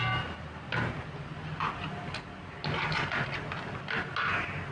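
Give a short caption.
Scattered clicks and knocks of kitchen things and the handheld phone being handled.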